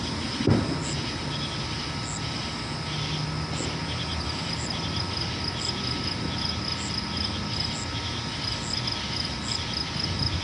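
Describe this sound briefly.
Night insects, crickets, chirping in a steady, rhythmic high-pitched chorus.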